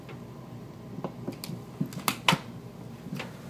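A few sharp clicks and light knocks from a power plug and cord being handled at a wall outlet, the loudest two close together about two seconds in.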